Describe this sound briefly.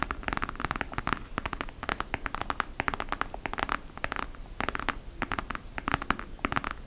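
Fingernails tapping and scratching on a glossy crocodile-embossed case, a dense, unbroken run of quick clicks and scratches.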